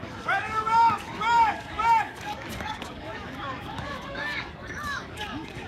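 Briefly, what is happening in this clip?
A basketball being dribbled on an outdoor hard court, a series of sharp bounces through the whole stretch.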